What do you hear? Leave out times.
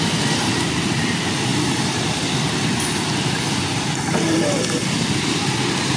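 Steady background noise with a few faint clicks scattered through it.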